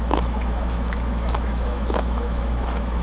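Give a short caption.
Close-miked chewing of crispy fried food: scattered small crunches and mouth clicks over a steady low hum.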